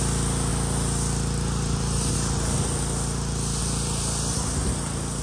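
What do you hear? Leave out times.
Pressure washer running steadily.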